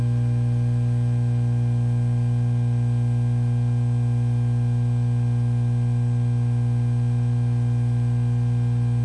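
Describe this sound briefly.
Steady low electrical hum with a stack of fainter higher tones above it, unchanging throughout: mains hum on the audio line behind a blank title card.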